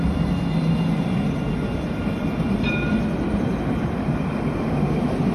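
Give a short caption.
Alstom Citadis tram running past close by on street track.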